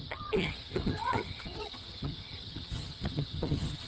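Children's voices calling faintly in short bits, with scattered light knocks and a low rumble of wind on the microphone.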